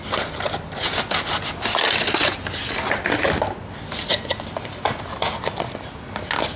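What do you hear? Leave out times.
A cardboard product box and its paper packaging being opened and handled.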